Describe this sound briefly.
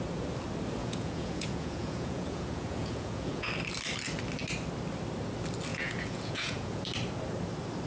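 Eggshells cracking and clicking as eggs are broken and the yolks are passed between the shell halves to separate them from the whites.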